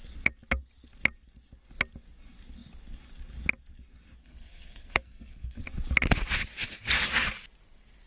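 Skis running through deep powder snow, a rushing hiss that swells loudest from about six to seven and a half seconds in as snow sprays over the camera. Sharp clicks and knocks are scattered through it, coming quickly one after another near the end.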